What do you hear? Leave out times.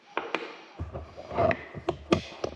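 Heating-circuit water rushing out of the opened drain plug of a brass magnetic separator into a plastic basin, flushing out the sludge the separator has collected.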